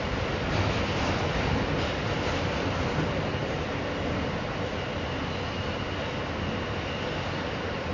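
Steady running noise of a subway train, heard from inside the car.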